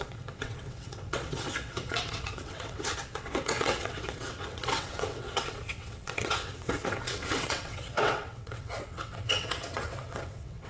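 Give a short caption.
Cardboard product box being opened and its inner packaging pulled out by hand: irregular clicks, scrapes and rustles of card.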